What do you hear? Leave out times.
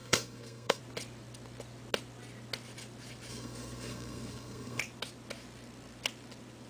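A person's hands running through a handshake routine: about nine sharp claps and finger snaps at irregular spacing.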